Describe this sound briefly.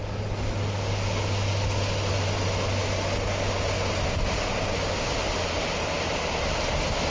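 Outboard motor of a small aluminium rescue boat running steadily as it travels across the floodwater. Under it is an even rush of wind and water.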